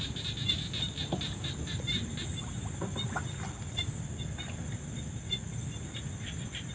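Evening marsh chorus: small frogs calling in rapid clicking pulses over a steady high insect trill, faint throughout.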